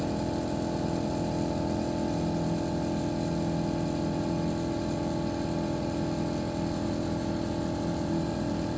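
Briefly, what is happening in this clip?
An engine running steadily at a constant speed, with a steady hum and no change in pitch.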